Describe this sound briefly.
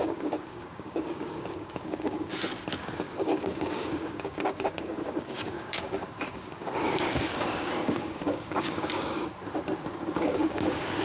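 Pens scratching across paper on a desk as two people write, an irregular run of small scratches and taps.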